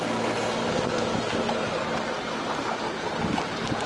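Small solar-powered car rolling on asphalt: a steady low hum from its drive over a hiss of road and outdoor noise, with a few light clicks.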